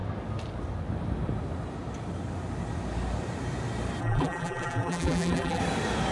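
A train running on rails, growing slowly louder, with a thin wheel squeal coming in about halfway and a couple of sharp clacks from the wheels.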